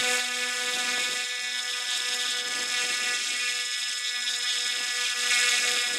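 Electric motor and propeller of a Gemini V-2 FPV plane spinning up with a rising whine, then running steadily at one high pitch.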